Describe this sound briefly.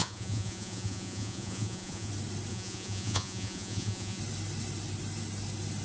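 Steak sizzling steadily in a frying pan over a steady low hum.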